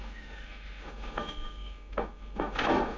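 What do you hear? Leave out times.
Footsteps and a door as people come in from outside.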